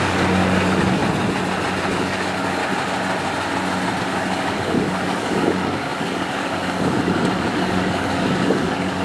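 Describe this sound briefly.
Kubota DC70 rice combine harvester running steadily as it cuts and threshes, its diesel engine a constant drone under the noise of the working machinery.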